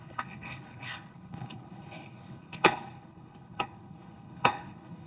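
Kitchen knife cutting slices of white bread on a ceramic plate: soft scraping as the blade goes through the bread, and four sharp clicks of the blade on the plate, the loudest about two and a half seconds in.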